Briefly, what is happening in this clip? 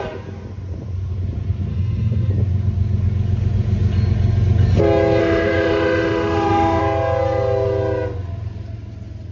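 GE ES44AH diesel locomotive's air horn sounds a short blast.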